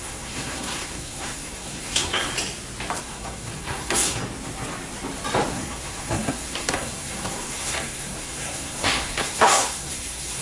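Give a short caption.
Kitchen clatter: scattered clinks and knocks of dishes, pans and utensils over a steady hiss.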